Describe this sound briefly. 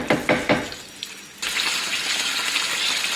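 Passata tomato sauce with olive oil sizzling in a frying pan on a gas hob, with light stirring.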